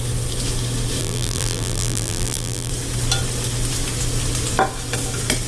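Cubed chicken tenderloin sizzling in a frying pan greased with cooking spray, with a couple of sharp clicks near the end.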